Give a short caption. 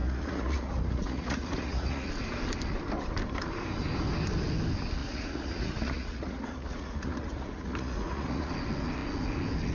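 Mountain bike rolling fast over a dirt singletrack: steady tyre noise with many small knocks and rattles from the bike over bumps and roots, and wind rumbling on the microphone.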